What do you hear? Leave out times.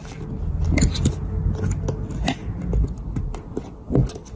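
Sharp plastic clicks and taps as fingers press small parts into an opened smartphone's housing.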